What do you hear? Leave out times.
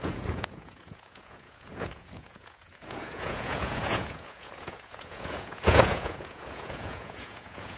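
Nylon tent rainfly rustling and flapping in irregular bursts as it is handled and thrown over a dome tent's poles.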